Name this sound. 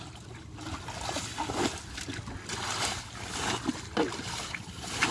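water splashing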